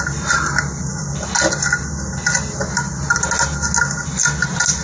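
Fingers folding down slit tabs of tape and pressing them onto a plastic rocket part, making an irregular scatter of small crinkling clicks and taps.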